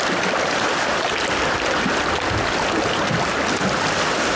Soundscapes > Nature
Sea waves on the rocks
Sea waves crashing against rocks. Recorded above a rock at medium range from the waves. Recorded with a Zoom H1 essential.
water, rocks, sea, coast, field-recording, waves, beach, nature, ocean